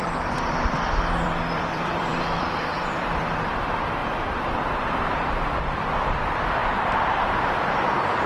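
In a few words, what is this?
vehicle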